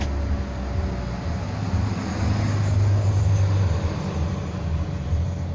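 Street traffic: a motor vehicle running on the street, a low rumble with a steady hum that swells as it passes about two seconds in.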